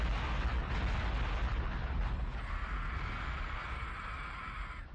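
Loud, sustained explosion-like rumble with a heavy bass, a brighter hissing layer coming in about two and a half seconds in and dropping out near the end.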